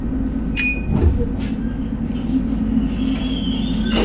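Tram running along the rails, heard from on board: a steady low rumble with a few sharp knocks and clicks, and a brief high wheel squeal about three seconds in.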